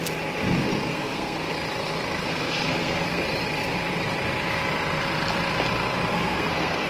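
Steady background hum and hiss, with a few faint soft clicks and handling sounds of marinated paneer and vegetables being pushed onto a metal skewer by hand.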